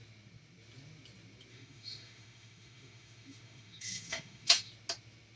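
Baseball trading cards being flipped through by hand, quiet for most of the moment. Then, about four seconds in, comes a short cluster of sharp card flicks and rustles, over a low steady hum.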